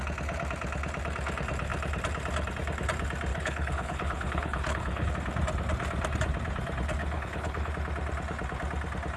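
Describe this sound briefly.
Small vintage tractor's engine running steadily as it drives across grass, with a fast, even pulsing beat.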